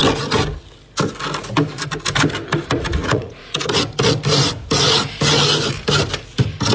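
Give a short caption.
Thick, soft freezer frost being scraped in quick, repeated crisp strokes, coming in runs with a few short pauses.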